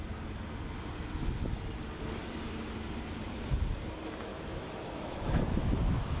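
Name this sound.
wind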